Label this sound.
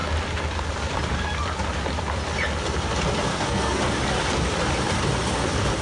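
heavy machinery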